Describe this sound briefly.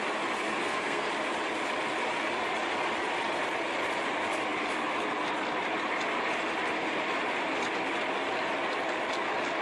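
Model train running along its track, heard close up from a camera riding on the train: a steady rolling, rattling noise with faint irregular clicks.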